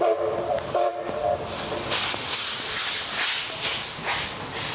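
Steam whistle of the second C11 locomotive, C11-325, giving two short blasts: the 'power' (rikkō) signal that answers the lead engine before the train climbs and steam goes to the cylinders. Its open cylinder drain cocks then hiss in rhythmic bursts, about two to three a second, with the exhaust beats as it starts working.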